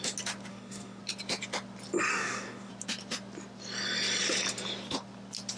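Small clicks and rustles of a large plastic e-liquid bottle being handled at its cap, with two longer breathy sounds about one and a half and three and a half seconds in, over a faint steady hum.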